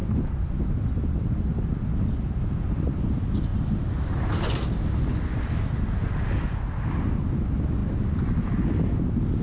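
Wind buffeting the microphone of a moving vehicle, a steady low rumble with road noise. Oncoming vehicles rush past with a brief hiss, the loudest about four and a half seconds in, followed by softer passes.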